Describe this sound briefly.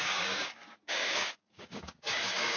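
Makita 18V cordless jigsaw cutting marine plywood, in several short stretches that stop and start abruptly.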